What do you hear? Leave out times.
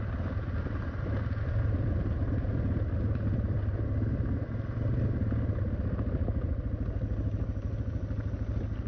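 Suzuki DR650's single-cylinder four-stroke engine running steadily while the motorcycle is ridden along.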